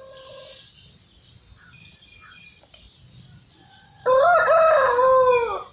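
A rooster crows once, about three and a half seconds in, a single call of under two seconds, over a steady high-pitched chirring of crickets.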